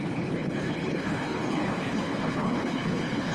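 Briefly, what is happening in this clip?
Intermodal container wagons of a Class 66-hauled freight train rolling past, steady rail rumble with wheels knocking over rail joints.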